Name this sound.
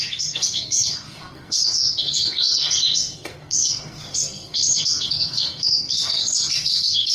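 bush lark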